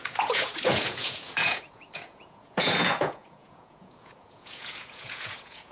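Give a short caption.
Things being handled at a kitchen table.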